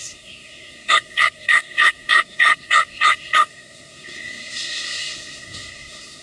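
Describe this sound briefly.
Wild turkey yelping.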